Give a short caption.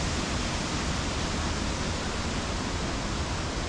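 Steady rush of water from the Kannon Falls' river and waterfall, an even, unbroken noise.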